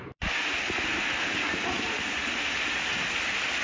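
A loud, steady rushing hiss that starts abruptly about half a second in, right after a brief cut to silence.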